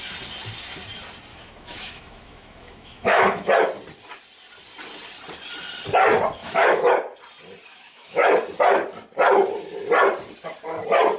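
Pit bull barking: about a dozen short barks in groups of two to four, with gaps of a second or two between groups.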